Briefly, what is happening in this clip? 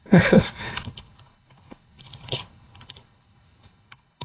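Scattered computer keyboard keystrokes.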